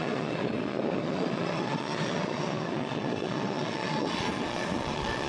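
Airbus A350-900 jet engines at takeoff power: a steady jet roar with a faint high whine.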